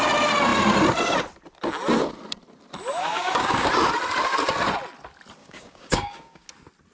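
StrikeMaster Lithium 40V electric ice auger's motor whining as the auger bores through lake ice, cutting off about a second in. It spins up again with a rising whine for a second run of about two seconds, then winds down. A single sharp knock comes near the end.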